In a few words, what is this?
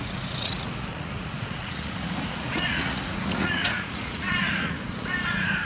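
animal call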